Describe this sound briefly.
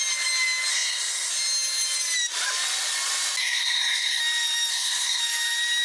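Wood shaper (spindle moulder) cutting a profile into a pine board's edge.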